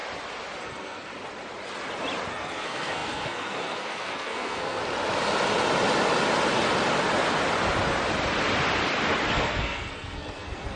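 Small waves breaking and washing up a sand beach, with one louder wash swelling about five seconds in. Gusts of wind buffet the microphone near the end.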